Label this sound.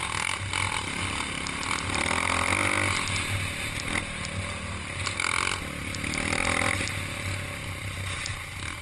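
motorcycle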